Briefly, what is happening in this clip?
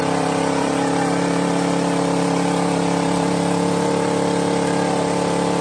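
Ford pickup truck's engine held at high revs in a burnout, its rear tires spinning on the pavement.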